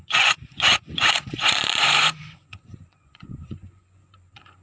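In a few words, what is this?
ratchet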